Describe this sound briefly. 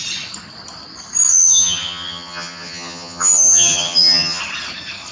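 Wild birds calling outdoors.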